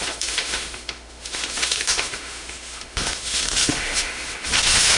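Paper rustling and crinkling as a letter is drawn from a mailed envelope and opened out, in irregular rustles with a louder burst near the end.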